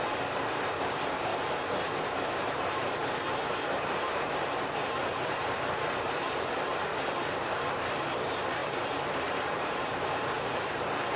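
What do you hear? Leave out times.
Large American Tool Works geared-head lathe running steadily, its gears clattering as it turns a brazed cast-iron transmission housing.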